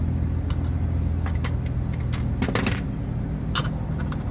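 A few short metallic clinks of a socket knocking against the motor mount bolt as it is fitted by hand, a small cluster a little past halfway and one more near the end, over a steady low hum.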